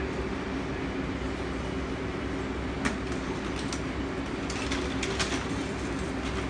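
New York City subway train in the station: a steady rumble and hum, with a few sharp metallic clicks about three seconds in and again around four and a half to five and a half seconds in.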